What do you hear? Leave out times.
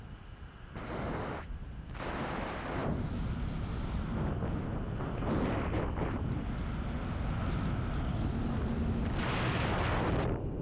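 Wind rushing over the camera microphone during a descent under an open parachute canopy, rising and falling in gusts.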